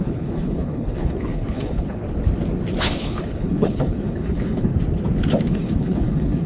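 Wind buffeting the microphone and water moving against a small fishing boat, with a few faint clicks and one brief swish about three seconds in.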